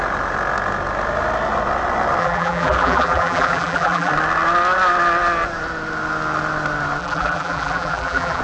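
Racing kart engine running hard, its pitch climbing steadily and then dropping sharply about five and a half seconds in as the kart lifts off, before it runs on at a lower pitch.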